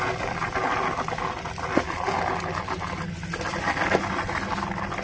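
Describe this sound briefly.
A motor running steadily.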